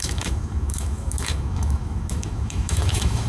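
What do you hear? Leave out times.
Vinyl decal application tape being rubbed down and peeled off a van's window glass.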